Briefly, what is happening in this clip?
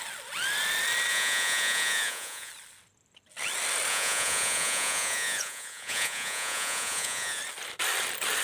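A chisel struck with a hammer in quick volleys of sharp knocks, chopping out notches in a wooden board.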